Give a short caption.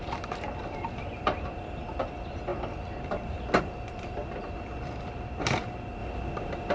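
Hand tools working on old truck metalwork: scattered metallic clicks and taps of spanners on nuts and bolts.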